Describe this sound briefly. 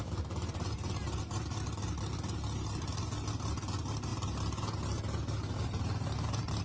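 Drag race car engine idling loudly close by, a deep steady note.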